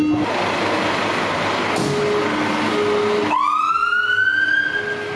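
Fire engine siren: a two-tone high-low pattern under a rushing hiss, then, about two-thirds of the way through, a wailing tone that rises in pitch and holds.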